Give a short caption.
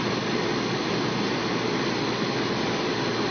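Steady, loud drone of running machinery that holds even throughout, with a faint high whine above it.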